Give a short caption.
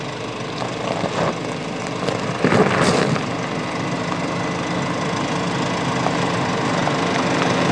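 Mercedes-Benz GLC SUV crawling slowly over loose gravel: the engine running at low revs under the crunch and crackle of stones under the tyres, growing louder as it comes closer.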